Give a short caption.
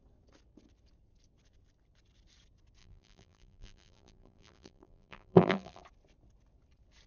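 Gloved hands rustling and crackling through dry, spiky chestnut burrs on a dirt floor, in scattered small ticks.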